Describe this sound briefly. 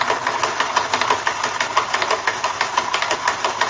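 Hasler Bern RT9 railway tachograph running, its mechanism making a fast, even mechanical ticking over a faint steady tone as it records speed and time on wax-coated paper.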